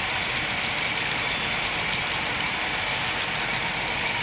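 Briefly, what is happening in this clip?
HO scale model coal hopper cars rolling past on the track, their wheels clicking rapidly over the rail joints.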